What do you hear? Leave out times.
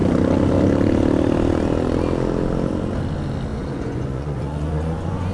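Yamaha XJ6's 600 cc inline-four engine heard from the rider's seat, revving up through the gears.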